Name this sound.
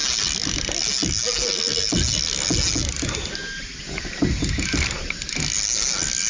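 fishing reel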